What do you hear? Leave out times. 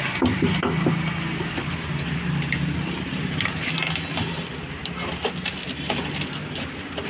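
Thin embossed metal inner liner of a chest freezer crinkling and crackling as it is peeled back by hand from the foam insulation, in quiet, scattered clicks and crackles.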